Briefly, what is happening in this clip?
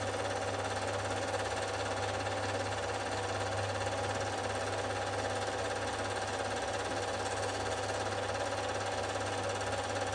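Film projector running: a steady mechanical clatter from the film-advance mechanism over a constant low hum.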